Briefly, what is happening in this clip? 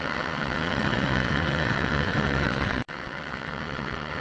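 Microlight aircraft engine running steadily in flight.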